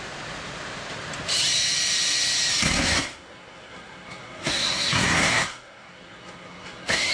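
Handheld power drill-driver running in three short bursts, driving in the fasteners of a part being fitted onto a Husqvarna K1270 concrete saw engine. The first burst lasts under two seconds and the second about a second. The third starts near the end.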